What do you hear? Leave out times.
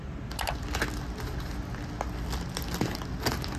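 Bubble wrap and plastic packaging crinkling as a parcel is cut open with scissors and unwrapped.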